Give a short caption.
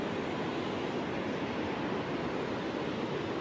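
Ocean surf breaking and washing up a sandy beach: a steady, unbroken wash of noise.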